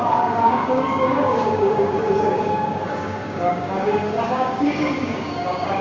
One of the noisiest cities in Europe. Some local friends listened to birds singing in their terrace for the first time. Quarantine is revealing our acoustic community.